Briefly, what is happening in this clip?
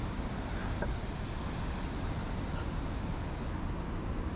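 Steady rush of the Youghiogheny River pouring over Ohiopyle's Main Falls, an even whitewater noise without a break.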